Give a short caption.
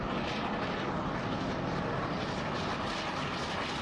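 Model LNER A4 locomotive and its train running at speed along a model railway: a steady rolling whir and rumble.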